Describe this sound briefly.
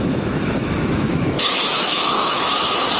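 Military fighter jet engines running on the flight line, a loud steady high whine.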